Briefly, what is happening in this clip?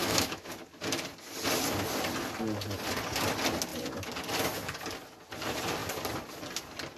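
Birds cooing, pigeon- or dove-like, over a rough noise that drops out briefly a few times.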